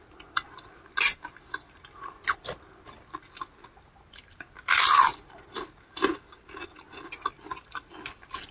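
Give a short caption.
Close-up chewing and crunching of kupat lengko, rice cake with fried snacks and raw vegetables in peanut sauce, in irregular bites with several louder crunches.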